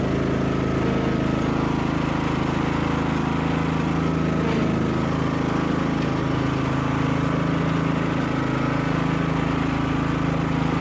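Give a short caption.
Craftsman LT1000 lawn tractor's engine running steadily as the tractor is driven along.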